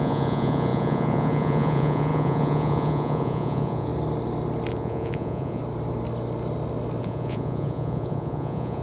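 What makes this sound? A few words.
engine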